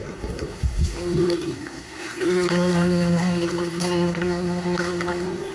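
A bee buzzing close by in flight: a steady hum that grows louder about two and a half seconds in and breaks off briefly near the end, with a few light ticks.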